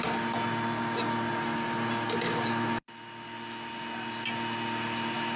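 A spoon scooping and turning rice in a stone-coated frying pan, giving a few scattered sharp clicks and taps against the pan over a steady low machine hum. The hum cuts out for an instant about halfway, then carries on.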